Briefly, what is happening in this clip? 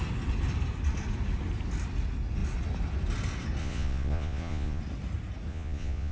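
CSX freight train's boxcars rolling along the track with a steady low rumble and wheel clatter. The sound slowly fades as the train moves away.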